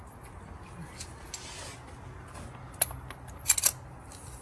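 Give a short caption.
Spark plug socket and extension clinking against metal as a new spark plug is fed down into the plug well of the B58 engine: a few scattered sharp metallic clicks.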